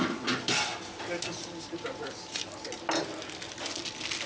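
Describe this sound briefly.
Busy restaurant kitchen: faint background voices and the clatter of pans and utensils.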